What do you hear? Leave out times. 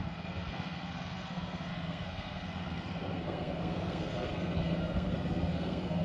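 Boeing 737 jet engines running at taxi power, growing louder as the airliner approaches, over the steady hiss of water-cannon spray.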